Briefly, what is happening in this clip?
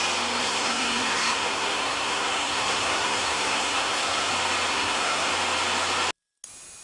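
Ryobi 10-inch table saw running.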